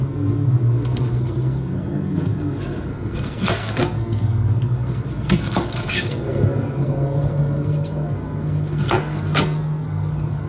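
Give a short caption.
Kitchen knife cutting and trimming brown onions on a plastic cutting board.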